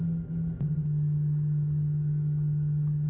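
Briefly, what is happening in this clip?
A jet airliner's engines heard from inside the cabin.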